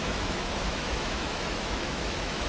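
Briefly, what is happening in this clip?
Tropical-storm-force hurricane winds with driving rain, a loud, steady rush of noise with wind buffeting the microphone.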